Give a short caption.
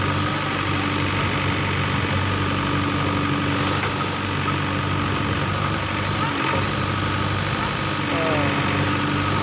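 Mahindra 265 tractor's diesel engine running steadily under load while pulling a soil-laden trolley stuck in mud.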